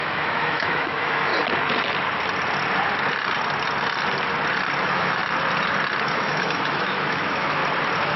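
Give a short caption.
Steady rolling noise of a tadpole recumbent trike's tyres and drivetrain on a concrete path.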